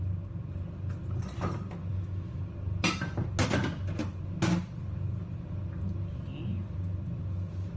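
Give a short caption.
Metal pots and pans clinking and clanking on a gas stovetop, in scattered knocks.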